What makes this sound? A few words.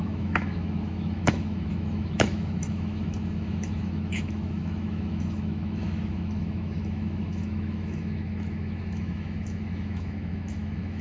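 footsteps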